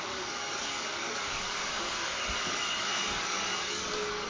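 Steady, even background noise, a whooshing hiss with a few faint high whines running through it.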